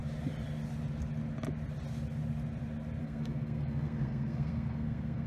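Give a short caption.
A steady low hum.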